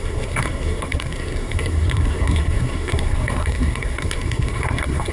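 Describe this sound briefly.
Underwater ambience heard through a GoPro camera's waterproof housing: a steady low rumble of water movement with scattered faint clicks and crackles.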